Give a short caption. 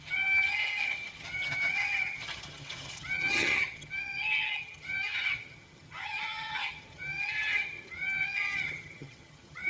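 Predator call sounding rabbit distress squeals, used to lure in a coyote.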